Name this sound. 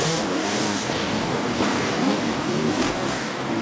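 dirt bike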